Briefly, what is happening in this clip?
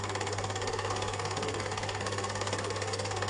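Cine film projector running steadily, its mechanism giving an even, unbroken whir over a constant low hum.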